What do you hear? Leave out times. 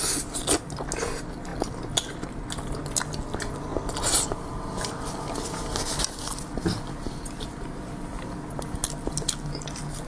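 Close-up eating sounds.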